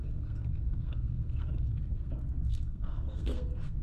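Close-miked chewing of bakso meatballs from a soup: soft, wet mouth clicks and smacks over a steady low rumble, with a louder burst about three and a half seconds in.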